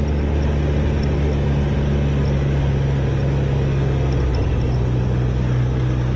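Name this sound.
ATV engine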